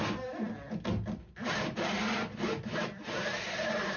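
Makita cordless drill spinning a hole saw through a plasterboard ceiling, the saw rasping as it cuts a downlight hole, with a few brief breaks in the cutting.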